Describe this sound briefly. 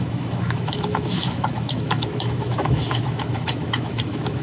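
Eating sounds: scattered small clicks and taps of a utensil and packaging, with chewing, over a steady low hum.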